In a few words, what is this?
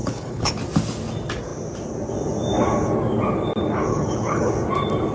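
birds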